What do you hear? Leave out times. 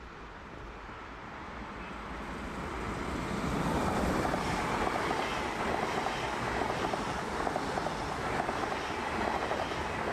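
An RRX Siemens Desiro HC double-deck electric multiple unit (class 462) approaching and passing at speed.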